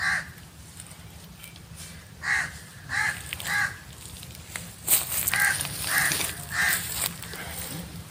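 A crow cawing in short, harsh calls, mostly in runs of three about half a second apart, over a low steady background noise.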